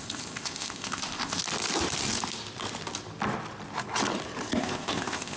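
Cardboard packaging being handled: a small box's paper sleeve and inserts sliding and rustling, with scattered sharp taps and crinkles.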